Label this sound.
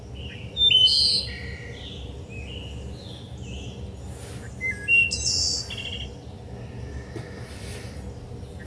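bird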